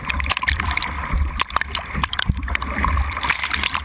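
Whitewater rushing and splashing over a longboard surfboard as it rides a wave, heard through a GoPro housing mounted on the board, with a steady low rumble of water and wind buffeting and many sharp spatters of water striking the housing.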